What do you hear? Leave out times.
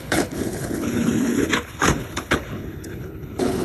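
Skateboard wheels rolling on rough asphalt, broken by repeated sharp pops, clacks of the board and landings as tricks are done again and again.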